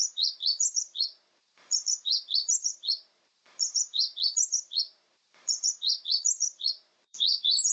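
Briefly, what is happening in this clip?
Cinereous tit (glatik batu, or glatik wingko) singing.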